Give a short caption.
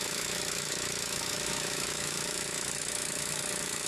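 Heavy machinery engines running steadily: a constant drone with several steady tones and no change in speed.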